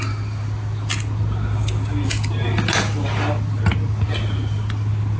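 A small hand zester cutting a strip of peel from a lemon: quiet scraping and a few small clicks, the sharpest about two and a half seconds in, over a steady low hum.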